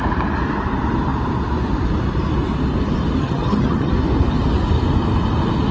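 Steady low rumble of distant vehicles, growing a little louder near the end.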